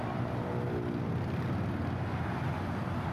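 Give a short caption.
Motorcycle on the move along a motorway: engine running, its note shifting early on, under constant wind and road noise.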